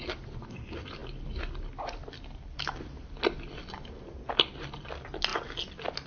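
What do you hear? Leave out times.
Bites into a crumb-coated Korean corn dog.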